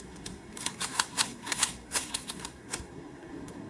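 Scattered metallic clicks and clacks of an honour guard readying Kalashnikov-pattern assault rifles as they raise them for a salute volley: about a dozen sharp clicks, uneven and out of step, over roughly three seconds.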